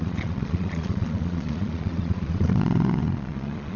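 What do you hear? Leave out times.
Steady low rumble of city traffic and trams on a street-level line.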